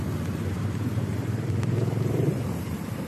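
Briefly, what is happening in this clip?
Low rumble of wind buffeting a moving bicycle's camera microphone, mixed with road traffic.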